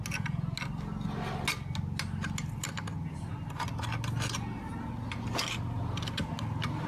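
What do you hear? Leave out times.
Ground crumbs being scraped out of the open barrel of a hand-fed meat grinder with a spoon and a stick.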